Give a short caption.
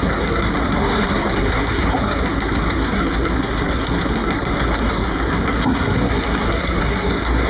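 John Deere 410D backhoe loader's diesel engine idling steadily, with a few sharp knocks from the working machine.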